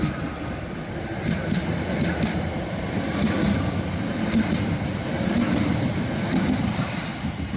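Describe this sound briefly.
Merseyrail Class 777 electric train pulling out past the platform.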